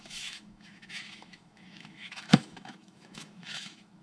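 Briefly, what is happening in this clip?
Soft rustling of paper packaging being handled.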